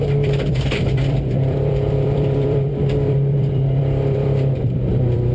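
Inside a Subaru rally car's cabin at full stage pace: the flat-four engine running hard, its pitch stepping with brief dips as it changes gear about halfway and near the end. Gravel ticks and clatters against the underside throughout.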